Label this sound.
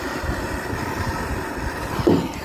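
gas torch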